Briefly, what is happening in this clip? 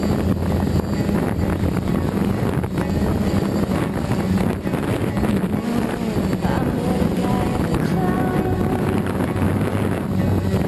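DJI Phantom quadcopter's electric motors and propellers buzzing loudly close to the microphone, with the pitch shifting as the throttle changes in flight.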